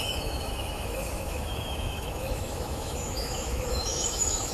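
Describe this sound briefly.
Woodland birdsong: several small birds chirping and singing in overlapping phrases, over a steady low rumble, with a few sharp clicks.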